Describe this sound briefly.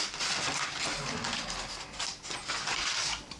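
MRE packaging handled on a table: a cardboard carton and ration pouches rustling and crinkling in quick irregular crackles.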